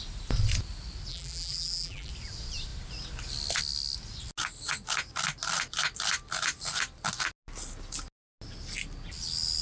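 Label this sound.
knife chopping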